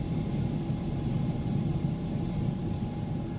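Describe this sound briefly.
Steady jet cabin noise inside a Boeing 777-300ER climbing after takeoff, heard from a window seat beside the GE90 engine: a loud, even, low-pitched rush of engine and airflow.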